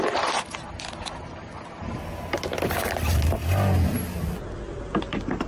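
Plastic soda bottles crackling and crunching under a rolling car tyre: a short burst of crackles near the start, then louder, denser crunching through the middle over a low rumble, and a few more cracks near the end.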